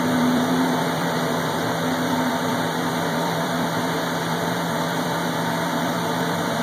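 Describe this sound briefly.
Steady low hum with an even hiss and no distinct events: background noise, with nothing audible from the hawk's feeding.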